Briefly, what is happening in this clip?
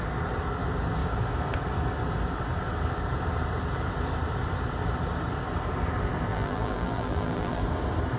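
Steady low mechanical hum, like a running fan, with a few light clicks from handling on top.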